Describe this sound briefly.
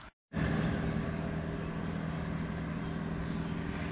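Footsteps walking on a wet paved road, over a steady low hum and outdoor background noise.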